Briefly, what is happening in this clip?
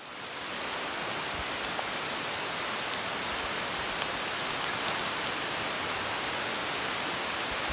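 Steady hiss of rain falling on the forest foliage, with a few faint drip ticks.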